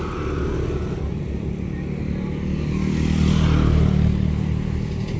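Motorcycle passing close by: its engine swells to its loudest about three seconds in, then fades.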